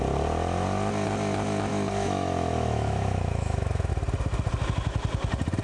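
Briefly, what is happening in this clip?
Honda H'ness CB350's air-cooled single-cylinder engine revved hard in neutral on its stand: the pitch climbs to high RPM, holds, drops back toward idle.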